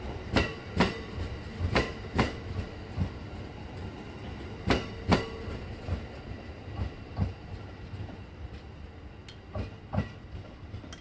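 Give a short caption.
Cassiopeia sleeper train's E26 series double-deck coaches rolling past with a steady rumble, their wheels clicking over rail joints.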